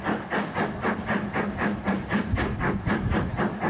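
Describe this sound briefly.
LMS 4F 0-6-0 steam locomotive working hard with a passenger train, its exhaust beating in a quick, even rhythm.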